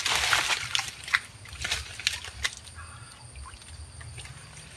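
Shallow creek water splashing and sloshing at the bank, with a few sharp clicks over the first three seconds, then settling. A faint steady high tone carries on after that.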